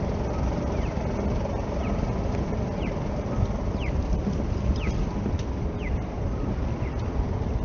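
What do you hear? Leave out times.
Street ambience: a steady rumble of road traffic.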